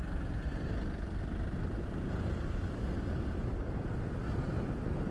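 Steady rumble of road and wind noise from a vehicle travelling along a road.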